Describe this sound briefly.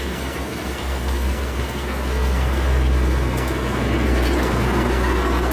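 Gas burner of a street-stall wok stove running steadily under the jumbo wok as it heats.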